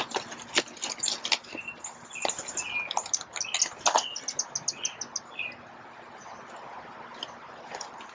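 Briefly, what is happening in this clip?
Wild birds chirping and singing in quick runs of high notes, over irregular crunches of footsteps on a river-rock gravel path; the crunches are the loudest sounds.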